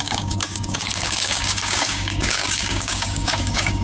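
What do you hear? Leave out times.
Crisp baked puff pastry crackling and flaking as it is handled in a paper towel and set down onto a ceramic bowl, with paper rustling.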